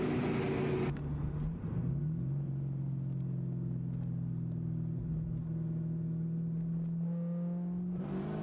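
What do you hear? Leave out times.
Supercharged 2003–04 SVT Cobra 4.6-litre V8 at full throttle with a Whipple twin-screw supercharger, its whine over the engine as the revs sweep up and down.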